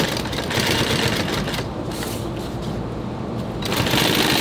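Industrial sewing machine stitching through camouflage fabric, a fast, even clatter of needle strokes that gets louder about three and a half seconds in.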